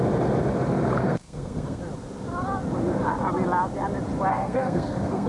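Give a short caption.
Cabin noise of a vehicle driving on a dirt road.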